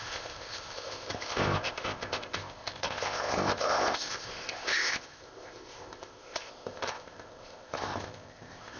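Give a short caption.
Skateboard wheels rolling over rough concrete, broken by repeated sharp clacks of the board popping and landing.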